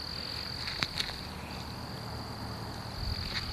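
Insects trilling in one steady, unbroken high-pitched drone, with a single click about half a second in.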